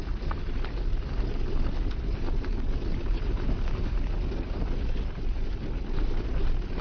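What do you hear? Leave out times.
Wind buffeting the microphone: a loud, uneven low rumble that rises and falls in gusts.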